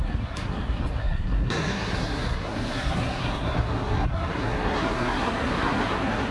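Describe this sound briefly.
Diesel buses running in city street traffic, with a steady low engine rumble throughout.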